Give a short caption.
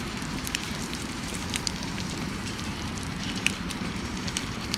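Wood campfire crackling with scattered pops under a steel pan of stew simmering on the grill.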